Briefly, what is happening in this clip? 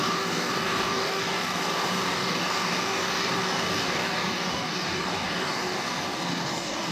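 Freshly overhauled heavy multi-cylinder engine running steadily on a test stand, a loud even hum.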